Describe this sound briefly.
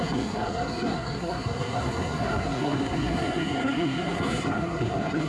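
Tokyo Metro Ginza Line 1000-series train rolling slowly over a level crossing, its wheels clacking regularly over the rail joints, while the crossing's warning alarm sounds as a steady tone.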